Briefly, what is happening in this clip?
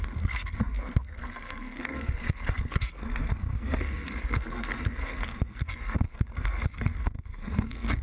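Kiteboard planing over choppy waves, heard from a camera mounted on the board: continuous rushing and slapping of water against the board, over a heavy low wind rumble on the microphone.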